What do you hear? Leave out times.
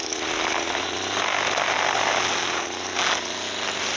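String trimmer running steadily at cutting speed, its spinning head whipping through grass.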